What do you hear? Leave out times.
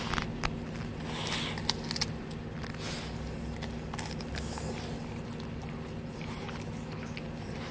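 Labrador retriever biting and crunching raw vegetables.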